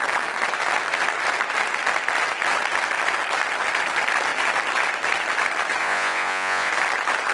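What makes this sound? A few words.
applause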